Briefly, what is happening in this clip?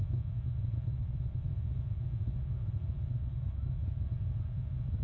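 Steady low rumble of wind buffeting an outdoor nest-cam microphone.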